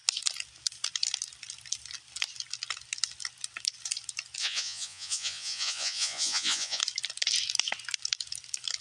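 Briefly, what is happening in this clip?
Bonfire of scrap lumber boards burning, the wood crackling and popping with dense, irregular sharp snaps.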